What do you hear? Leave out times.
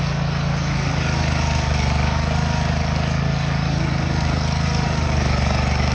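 Tracked stump grinder's engine running steadily at work while its cutter wheel grinds into a tree stump. The engine note swells and dips slightly as the wheel is swept across the stump.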